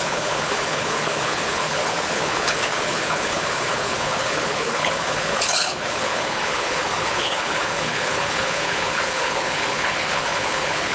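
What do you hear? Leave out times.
Chicken legs deep-frying in hot oil in an iron kadai, a steady sizzle, with a metal ladle clinking and scraping against the pan a few times.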